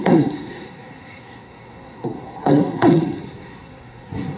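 Soft-faced blow hammer tapping a wheel hub held in a lathe's four-jaw chuck, each tap with a short metallic ring. There is one tap near the start, then a light tap and two firmer ones about a third of a second apart a little past two seconds in. The taps bump the hub's high spot toward true while it is being indicated.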